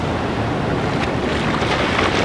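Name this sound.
ocean waves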